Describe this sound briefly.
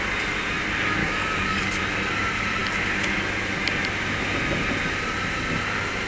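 Steady city traffic hum along an urban river walkway.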